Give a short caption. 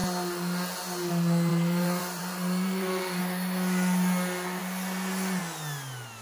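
Electric random orbital sander running steadily while sanding a wooden panel with 120-grit paper.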